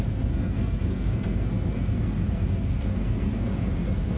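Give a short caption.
Steady cabin noise of an Airbus A320-family jet airliner descending on approach: engine drone and rushing airflow heard from a window seat inside the cabin.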